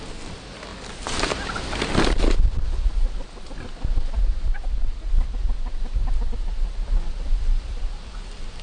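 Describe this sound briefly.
Chickens and turkeys clucking and calling now and then.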